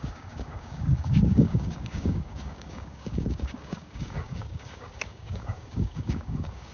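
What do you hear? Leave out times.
Connemara pony trotting on the lunge over a sand arena: dull, muffled hoofbeats on the sand.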